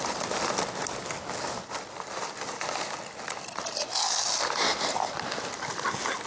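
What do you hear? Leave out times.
Foil snack-chip bag crinkling as it is handled and tipped up to pour chips into the mouth, with sharp crunches of chips being bitten.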